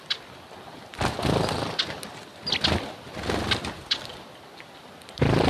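Russet sparrows giving short, high chirps every second or so while they feed. A few dull, low rumbling sounds come in between, the loudest near the end.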